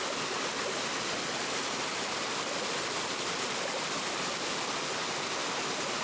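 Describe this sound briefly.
Waterfall: water pouring down a rock face and splashing over wet rock slabs, a steady, unbroken rush.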